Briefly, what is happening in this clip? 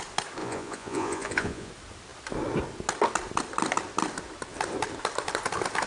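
Paintball markers firing in rapid strings of sharp pops across the field, with breaks between bursts.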